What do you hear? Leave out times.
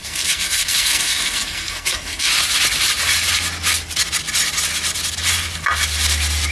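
Tissue paper rubbing over a torch-heated aluminium chainsaw crankcase half, with a hissing sizzle of residue cooking out of the hot metal and a few sharp clicks.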